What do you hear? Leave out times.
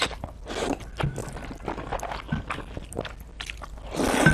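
Close-miked eating sounds: noodles being slurped up off chopsticks and chewed, with many short wet smacks and a few longer slurps.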